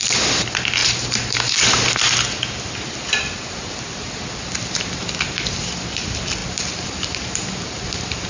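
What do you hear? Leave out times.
Hands handling a plastic egg-shaped case and soft modelling clay.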